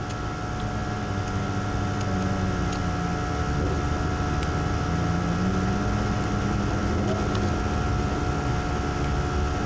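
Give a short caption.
Micro sprint's Yamaha R6 engine idling steadily.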